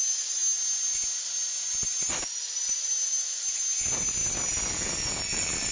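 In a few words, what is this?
angle grinder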